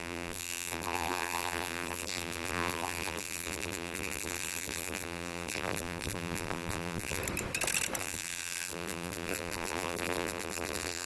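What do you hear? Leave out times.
Fishing rod and reel handled while a big fish is played: bursts of scraping and rapid clicking, with quieter stretches between them.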